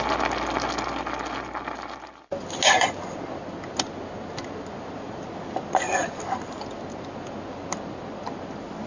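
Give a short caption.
Brown sugar syrup with tapioca pearls bubbling in a small saucepan as it reduces, with a wooden spoon stirring and scraping, scattered clicks among the bubbling.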